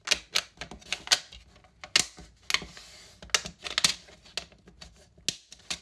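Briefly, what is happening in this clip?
3D-printed plastic parts clicking and tapping as accent strips are pressed and snapped into a plastic photo frame: spells of quick, sharp clicks.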